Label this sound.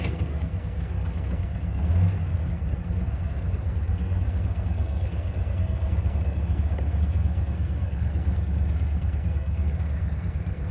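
car engine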